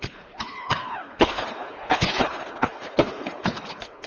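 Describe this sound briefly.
Aerial fireworks going off: an irregular run of sharp bangs and crackles from bursting shells.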